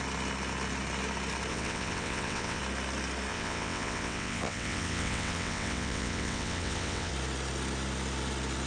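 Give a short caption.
Electric drive motor of a Craftsman LT1000 lawn tractor converted to 48-volt battery power, running steadily with a loud, even hum; the noise comes from the motor turning the tractor's belts.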